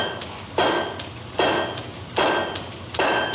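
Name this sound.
hammer and anvil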